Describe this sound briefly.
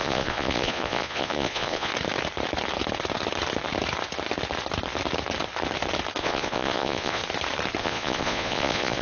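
Rain falling on a tarp shelter overhead: a dense, uneven stream of small drop taps.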